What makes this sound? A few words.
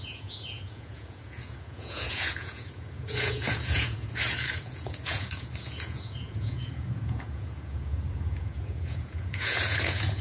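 footsteps on leaves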